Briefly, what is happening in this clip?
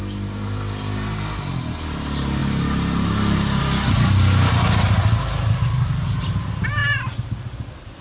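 A motor vehicle passes close by.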